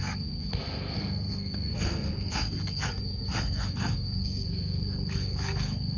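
Light, irregular pencil strokes scratching on sketchbook paper, over a steady high-pitched insect drone.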